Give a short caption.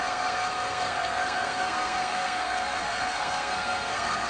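Posch PackFix firewood bundling machine running, a steady motor whine with a constant hum as the drum lifts off the pallet of split logs and the film wraps the bundle.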